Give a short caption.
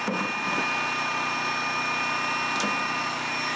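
Hilti electric demolition hammer running steadily as it chisels into a gold-bearing quartz vein in rock, its sound breaking off and changing abruptly several times.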